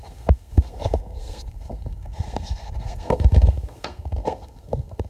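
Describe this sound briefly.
A six- to seven-week-old kitten pouncing and wrestling inside a brown paper shopping bag: the paper rustles and crinkles, with sharp thumps and knocks of paws and body against the bag and the wooden floor.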